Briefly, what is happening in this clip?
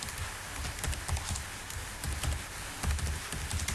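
Typing on a computer keyboard: a quick, uneven run of key clicks as a file name is typed in.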